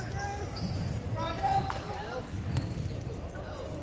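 People's voices calling out in a large echoing gym, over repeated dull low thumps, with one sharp click about halfway through.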